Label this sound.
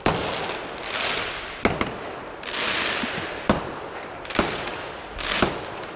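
clothing rustle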